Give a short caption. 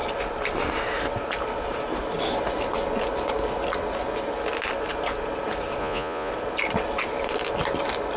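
Close-miked chewing of boiled pork slices.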